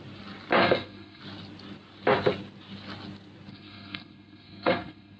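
Hands kneading a damp mix of cooked rice, coarse wheat flour and curd in a glass bowl: soft squishing with three short, sharp sounds as the hands press the mix against the glass, about a second in, about two and a half seconds in, and near the end.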